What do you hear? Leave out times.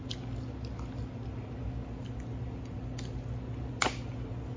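Close-miked mouth sounds of someone chewing a mouthful of cheeseburger and grilled jalapeño, wet squishing with small clicks, over a steady low hum.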